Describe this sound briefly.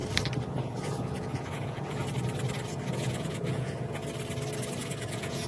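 Felt-tip marker scratching faintly on paper in short strokes as small printed icons are coloured in, with a couple of light taps.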